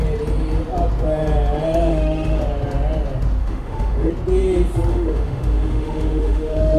Reading, UK - Nagar Kirtan
This is the sound of the Nagar Kirtan celebrations. In Punjabi this means "town hymn singing" and this celebration is one of the ways in which the Sikh community mark the start of their new year.
10 May